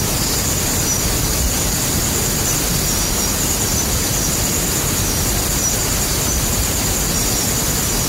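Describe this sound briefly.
Insects chirring in a high, steady trill over a low background hiss.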